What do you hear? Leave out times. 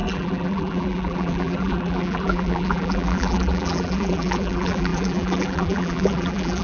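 A pot of sauce being stirred with a metal ladle in a steel stockpot.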